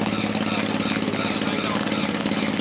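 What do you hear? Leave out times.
An engine running steadily with a fast, even knocking beat.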